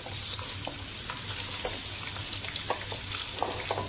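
Sliced onions sizzling in hot oil in an aluminium kadhai: a steady frying hiss, with scattered light clicks and taps as more slices drop into the pan and are pushed in with a wooden spatula.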